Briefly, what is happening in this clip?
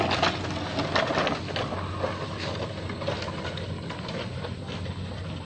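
A carabao dragging a wooden sled over a concrete road: the wooden runners scrape and knock, with hoof steps. The sound grows fainter as the sled moves away.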